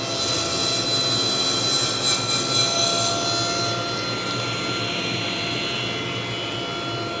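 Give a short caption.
Cabinet table saw switching on and running with a steady whine while a board is ripped lengthwise through the blade.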